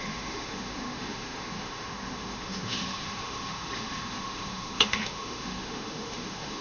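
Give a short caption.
Chicken popcorn pieces and onion deep-frying in bubbling oil in a pan.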